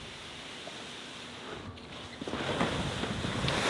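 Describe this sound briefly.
Plastic sled sliding and scraping down snow, with wind buffeting the microphone.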